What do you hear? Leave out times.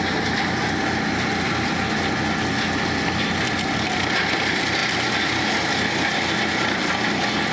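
Engine-driven wood chipper running steadily, its infeed rollers pulling branches into the chipping drum.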